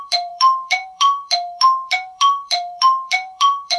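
Added bell-like chime effect: clean struck dings, about three a second, alternating between a lower and a higher note, each ringing briefly before the next.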